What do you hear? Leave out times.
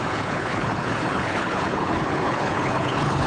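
Dense city traffic: a steady wash of car engines and tyre noise.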